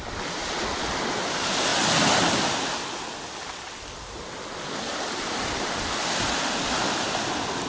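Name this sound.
sea waves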